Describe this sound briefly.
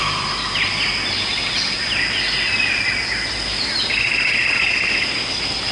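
Forest ambience: birds calling with falling whistled notes over a steady high insect drone.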